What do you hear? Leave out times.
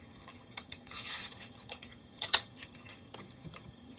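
Hands tearing and crinkling open a blind-bag pack of collectible pin-back buttons.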